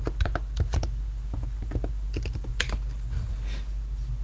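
Typing on a computer keyboard: a quick run of keystrokes in the first second, then a second, sparser run about two to three seconds in that includes one sharper click.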